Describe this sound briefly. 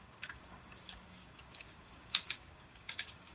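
Hard plastic toy parts of a Mighty Morphin Megazord clicking and ticking faintly as the pieces are handled and fitted together.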